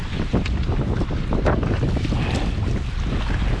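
Strong wind buffeting an action camera's microphone, with choppy water splashing and slapping around a kayak in a string of short, irregular hits.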